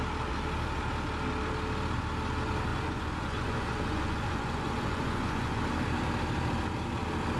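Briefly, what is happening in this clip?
The Detroit Diesel 6-71 two-stroke six-cylinder diesel of a 1985 Autocar KM64F truck runs steadily as the truck is driven.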